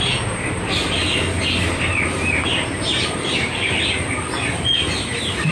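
Birds chirping in the background: a steady run of short, high chirps over a faint low hum.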